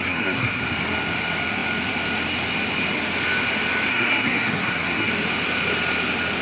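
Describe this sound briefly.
Steady, loud drone of heavy machinery with a constant high whine over a low rumble.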